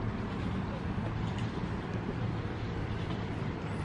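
Steady street traffic noise: an even rumble of passing vehicles with a low hum.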